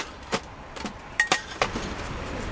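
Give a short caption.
Kitchen knife slicing a Japanese leek (negi) onto a wooden cutting board.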